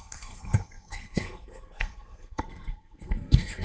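Scattered clicks of a computer mouse and keyboard, irregularly spaced, with one louder knock near the end.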